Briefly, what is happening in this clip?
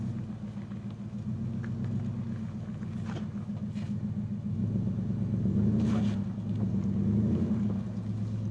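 Nissan Titan's V8 engine running at low revs as the pickup crawls over rock, a steady low drone that swells a few times with throttle, with scattered short clicks and knocks.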